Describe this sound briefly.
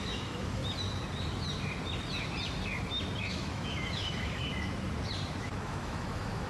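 Outdoor street ambience: many short bird chirps over a steady low background rumble.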